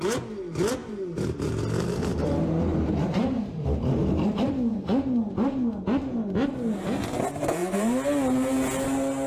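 Mazda rotary engines revving hard: quick blips that rise and fall over and over, with sharp exhaust cracks at the start, then a long climb to a high, held rev.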